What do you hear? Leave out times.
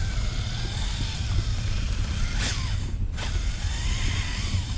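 Axial Capra RC rock crawler's electric motor and geared drivetrain whining, its pitch wavering with throttle as it crawls over gravel and brush.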